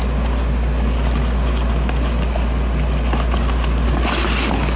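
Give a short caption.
Cardboard box being opened by hand: a few light clicks.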